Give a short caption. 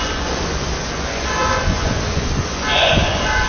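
Loud, steady background rumble with several short, steady horn-like toots at different pitches over it.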